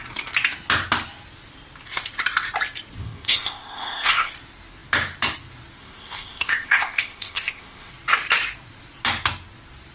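Four eggs cracked one after another into a blender jug: a pair of sharp taps of shell for each egg, with softer crackling of shell between.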